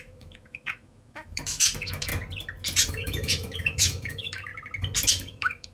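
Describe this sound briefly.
Two budgerigars chirping and warbling in bursts of rapid chatter.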